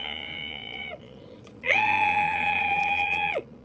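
A high-pitched voice holding two long, steady screams: the first breaks off about a second in, and the second, higher one starts just before the two-second mark, lasts nearly two seconds and ends with a quick drop in pitch.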